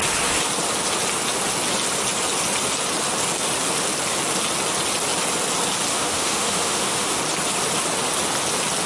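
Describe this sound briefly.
Steady rain falling.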